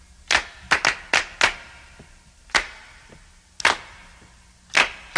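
A series of sharp taps, about ten, irregularly spaced: a quick cluster of four a little after the start, single taps around three and four seconds in, and another quick cluster near the end.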